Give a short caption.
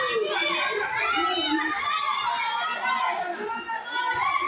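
Many children's voices shouting and calling over one another without a pause, a steady hubbub of young spectators in a hall.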